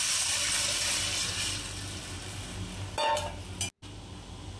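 Tamarind and chili-powder liquid poured into hot oil and sautéed onions in an aluminium pot, sizzling loudly and dying away over the first two seconds. About three seconds in, a short ringing metal clank as the aluminium lid knocks against the pot.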